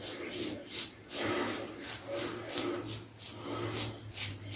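Gillette New long comb safety razor scraping through stubble on the neck in short, faint strokes, about three a second.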